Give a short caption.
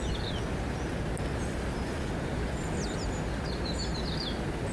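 River water flowing steadily over a stony shore, with small birds giving short, high chirps now and then.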